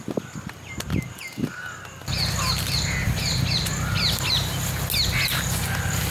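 Light clicks of small karonda fruits dropping onto a pile in a bamboo basket for about two seconds. Then outdoor ambience: birds calling again and again over a steady low hum.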